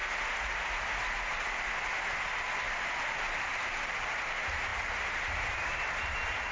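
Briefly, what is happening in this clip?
Large theatre audience applauding, a dense steady clapping that holds at the same level throughout.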